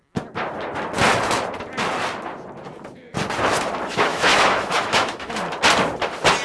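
Large sheet of seamless backdrop paper being ripped and crumpled. The tearing comes in two long, loud, ragged stretches with a short break between them.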